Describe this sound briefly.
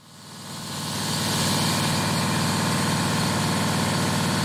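Detroit Diesel 6-71 two-stroke diesel engine of a 1948 GMC Silversides bus idling steadily.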